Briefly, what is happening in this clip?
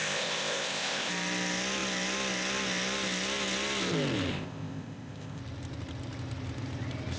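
Supercharged engine of a mini-modified pulling tractor running at high revs under load while dragging the sled, its pitch wavering.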